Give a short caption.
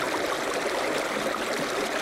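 Small ripples lapping and trickling against a rocky pond shore, a faint steady watery wash. High, thin trills sound over it.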